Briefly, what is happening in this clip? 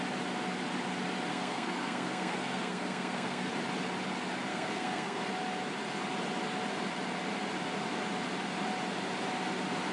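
Kohler 100 kW diesel generator set running at a steady speed.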